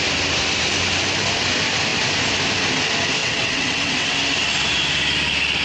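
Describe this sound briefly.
Diesel engine of a loaded Mitsubishi Fuso dump truck running steadily as it drives away over muddy ground.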